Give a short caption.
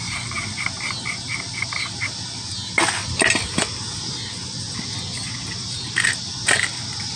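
Metal parts clinking and a few sharp knocks as a new front wheel hub bearing assembly and its axle shaft are handled and fitted into a Ford Escape's steering knuckle.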